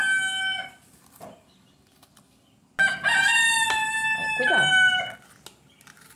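A rooster crowing twice: the tail of one long crow ends about a second in, and a second full crow starts about three seconds in. That crow is held on a steady pitch for about two seconds before dropping at the end.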